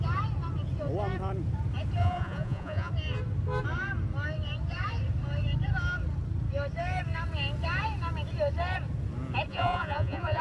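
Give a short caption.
Market crowd chatter: overlapping voices of vendors and shoppers talking and calling out, over a steady low rumble.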